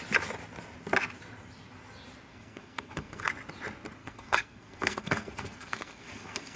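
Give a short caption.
Siamese cat scrabbling inside a cardboard shoebox, its claws scratching and knocking the cardboard in quick, irregular clicks and scrapes.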